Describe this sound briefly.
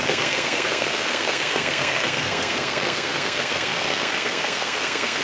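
Steady rain falling.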